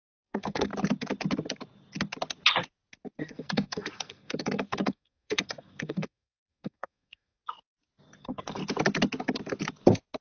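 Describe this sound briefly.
Typing on a computer keyboard: several quick bursts of rapid key clicks with short pauses between them.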